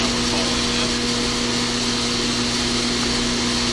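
Steady machine hum with a constant low drone and an even hiss over it, unchanging throughout.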